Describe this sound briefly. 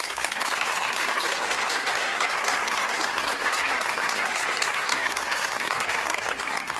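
Audience applauding.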